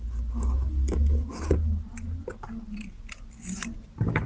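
Aluminium-foil wrapper of a stick of Poxilina epoxy putty crinkling and clicking as the stick is cut into two pieces and the pieces are set down on a plastic surface: a string of short crackles and clicks, with a low rumble underneath during the first couple of seconds.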